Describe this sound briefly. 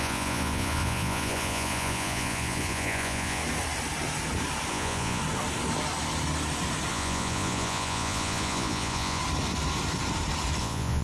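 Pontoon boat's outboard motor running under way, a steady low drone with a rushing hiss of wind and water over it.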